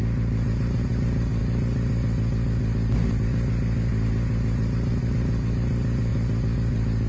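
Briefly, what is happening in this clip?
2024 Kawasaki Ninja ZX-6R's 636 cc inline-four running steadily at idle through a Yoshimura AT2 slip-on exhaust.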